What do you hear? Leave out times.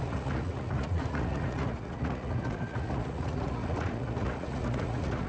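Narrow-gauge park railway train running on its track, heard from a riding coach: a steady low rumble with many irregular clicks and rattles from the wheels and coaches.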